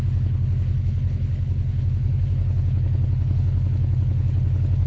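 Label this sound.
car exhaust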